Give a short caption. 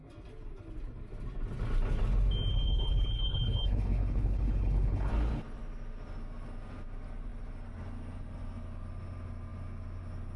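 John Deere tractor's diesel engine running, heard from inside the cab.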